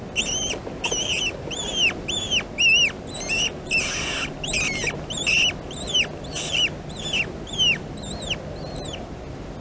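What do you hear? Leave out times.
An animal calling.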